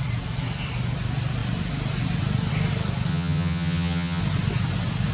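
Steady outdoor background noise: a low rumble with a constant high-pitched whine over it.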